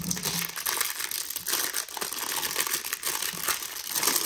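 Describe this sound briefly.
Clear plastic wrapper of a baseball card hanger pack crinkling as it is peeled open and pulled off the stack of cards.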